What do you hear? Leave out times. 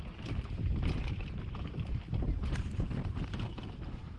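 Mountain bike riding over a dirt forest trail: tyres rolling on the dirt with frequent knocks and rattles from the bike over bumps, and wind buffeting the microphone.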